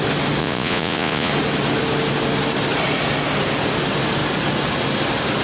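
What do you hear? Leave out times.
Steady noise of running machinery on a wool-scouring line's feed and accumulation section, a dense even rushing sound with a faint hum that fades in and out.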